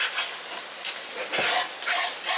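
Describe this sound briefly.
Gloved hand rubbing wet acrylic paint along the sides of a stretched canvas.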